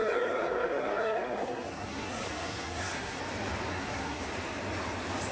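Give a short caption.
CN double-stack container train passing.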